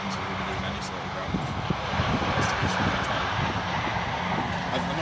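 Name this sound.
engine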